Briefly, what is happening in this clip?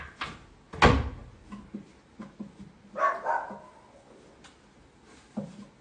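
Wooden dresser drawers being pulled open, rummaged through and knocked.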